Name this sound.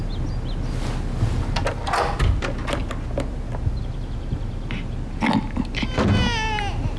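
baby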